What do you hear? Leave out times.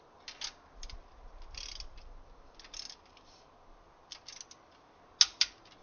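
Wrench ratchet clicking irregularly as the nuts on the top row of ARP head studs on an LS1 cylinder head are tightened to 22 foot-pounds, with dull low bumps of handling in between.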